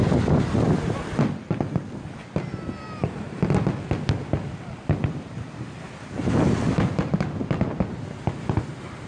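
Fireworks display going off: dense crackling from many small bursts, with sharp single bangs about three and a half and four seconds in and another thick stretch of crackling around seven to eight seconds.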